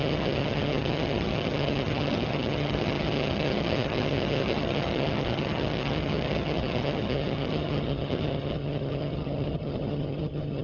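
Single-turbo Mazda RX-7's rotary engine running at speed on a track straight, mixed with a loud, steady rush of wind and road noise on the car-mounted camera's microphone. The hiss thins out a little in the last few seconds.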